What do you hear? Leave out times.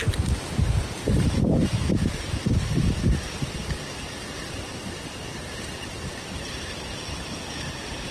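Spinning reel being cranked, its mechanism clicking and rattling.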